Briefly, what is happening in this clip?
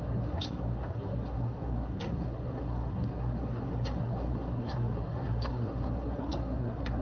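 Close-miked eating of a king crab and corn seafood boil: chewing and mouth sounds.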